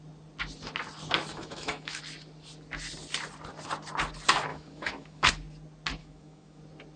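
Large folded paper instruction sheet being turned over, unfolded and smoothed flat by hand: a run of crackling paper rustles from about half a second in until about five and a half seconds in, over a faint steady hum.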